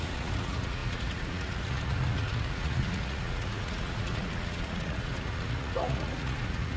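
N scale model grain train's hopper cars rolling past on the track: a steady fine rattling patter of small wheels on the rails, with a low steady hum underneath.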